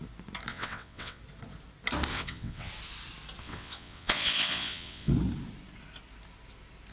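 Mechanical handling noise as the metal marking head of a desktop fiber laser marking machine is fitted onto its column: scattered clicks and knocks, with a loud scraping rub about four seconds in and a dull thump just after.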